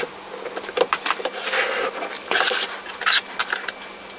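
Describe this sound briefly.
Plastic spring clamps being opened and set onto a wooden wheel glue-up.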